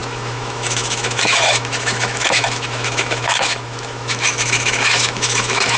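Kitchen knife slicing through a pan-fried jeon roll and knocking on a wooden cutting board: a run of irregular taps and light scrapes.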